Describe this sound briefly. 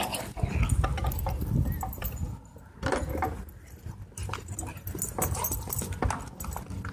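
Dogs playing rough, growling and whining, mixed with scuffles and clicks as they run about.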